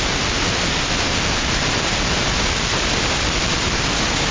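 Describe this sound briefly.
Loud static hiss from the sound system, a glitch in place of the clip's soundtrack.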